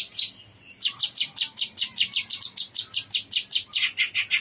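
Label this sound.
leafbird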